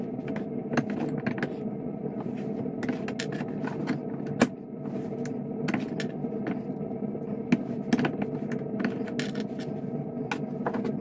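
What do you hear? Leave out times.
Woodshop work sounds: a cordless drill driving screws into pine slats in short bursts, with sharp clicks and knocks of tools and wood being handled. Over a steady background hum.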